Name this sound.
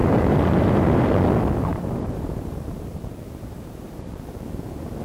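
wind noise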